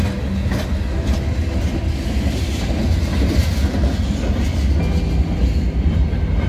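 Freight train of hopper cars rolling past close by: a steady low rumble of steel wheels on the rails, with clicks as the wheels cross rail joints.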